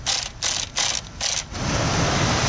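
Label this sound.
ratchet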